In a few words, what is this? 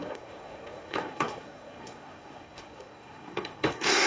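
cordless drill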